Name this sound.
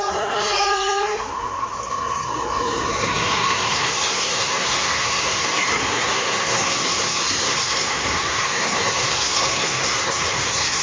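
train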